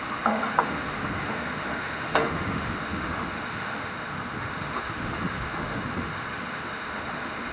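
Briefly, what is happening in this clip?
Chopped vegetables sizzling steadily in a hot pan on a charcoal grill, stirred with a wooden spoon, with a few light clicks of the spoon against the pan.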